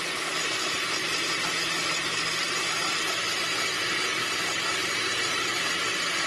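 Countertop blender motor running steadily at high speed, loud and even, as a thin stream of oil is drizzled in to emulsify garlic and milk into a thick garlic sauce.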